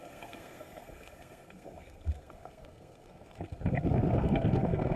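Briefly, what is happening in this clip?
Underwater rushing and gurgling of water, heard through a camera's waterproof housing.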